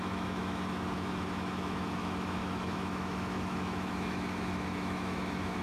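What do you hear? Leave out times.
Circular sawmill running, its large inserted-tooth head saw and drive machinery making a loud, steady mechanical drone with a low hum.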